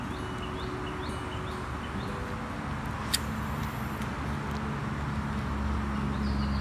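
A motor engine hums steadily, shifting pitch a couple of times and growing slightly louder toward the end, with birds chirping and one sharp click about three seconds in.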